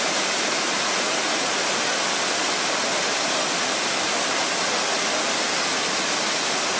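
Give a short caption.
Waterfall pouring down a rock face, a steady, unbroken rush of water.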